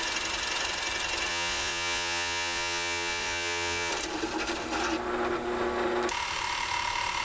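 Drill press running steadily with a large Forstner bit boring into a wood panel; its tone changes for about two seconds midway through.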